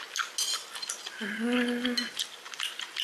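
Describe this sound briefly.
Table eating sounds: utensils clicking and tapping against dishes, with chewing of chewy pork intestines.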